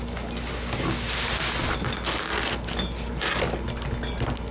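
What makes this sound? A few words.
pizza cutter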